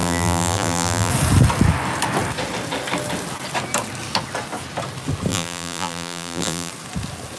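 Metal barbecue tongs clicking and tapping on a charcoal grill's grate and the meat as it is turned, in irregular sharp clicks over a faint steady hiss from the grill.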